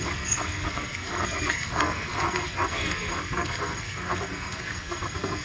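Outdoor car-show background: a low, steady engine hum with scattered faint voices and clicks.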